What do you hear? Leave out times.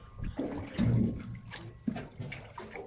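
Water lapping and sloshing against a small boat's hull in irregular surges.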